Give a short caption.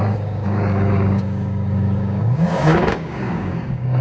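Bentley Bentayga Mansory edition's engine idling steadily.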